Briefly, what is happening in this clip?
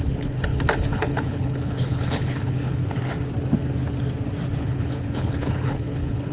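An engine running steadily, an even low hum, with faint intermittent scrapes and clicks of a knife working the hide off a beef carcass.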